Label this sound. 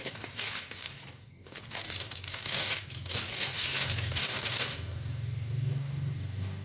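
plastic packet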